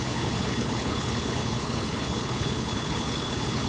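Fire engine's diesel engine running steadily while driving its water pump to feed charged hoses, with a thin steady high whine over it.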